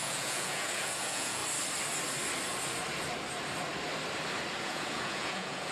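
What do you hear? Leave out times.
A freight train passes close by, led by NSW 81 class diesel-electric locomotives with 16-cylinder EMD two-stroke engines.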